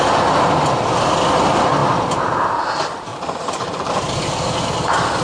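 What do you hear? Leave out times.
Air-cooled flat-four engine of a 1970s VW Type 2 camper van.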